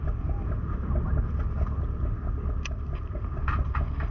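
Steady low rumble of a boat engine running, with a sharp click about three seconds in.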